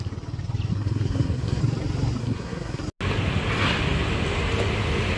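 Low, fluttering rumble of a moving motorcycle, engine and wind together. After an abrupt cut comes steady street traffic hiss, which cuts off suddenly at the very end.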